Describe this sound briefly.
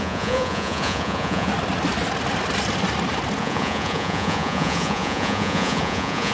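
Class 31 diesel locomotive 31190 (D5613) passing with a train of open box wagons.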